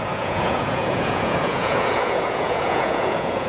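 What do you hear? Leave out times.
A freight train of articulated container flat wagons rolling past close by.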